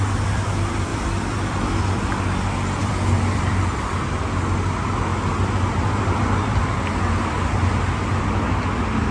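Road traffic: a motor vehicle engine running steadily with a low hum, over the constant noise of traffic.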